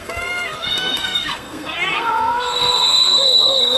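Players and sideline shouting during an American football play, then, about two and a half seconds in, a referee's whistle blows one long steady blast, signalling the play dead.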